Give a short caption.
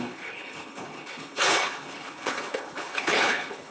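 Cardboard box being opened by hand: scraping and tearing of cardboard and packing.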